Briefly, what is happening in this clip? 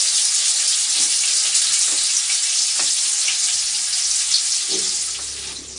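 Food sizzling in hot oil in a wok on a gas stove.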